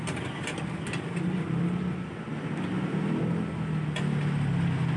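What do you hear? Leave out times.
Small metal clicks and scrapes of a screw and nut being fastened by hand at an oven toaster's ceramic heater terminal, reattaching the broken spring contact that left the heater without power.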